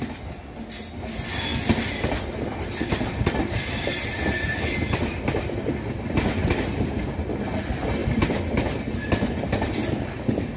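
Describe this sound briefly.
Electric-hauled passenger train approaching and passing close by, growing steadily louder.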